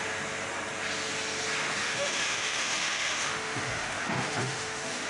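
Vacuum-chamber helium leak test machine running with a steady hum. A hiss of air lasts about a second and a half near the middle, followed by a single knock.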